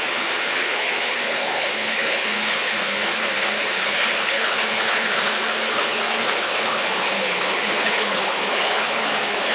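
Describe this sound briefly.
Turbocharged diesel engine of a light pro stock pulling tractor running flat out under load as it pulls the sled. It is loud and steady, its note wavering slightly, with a thin high whine on top.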